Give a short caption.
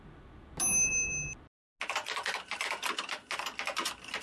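Computer keyboard typing.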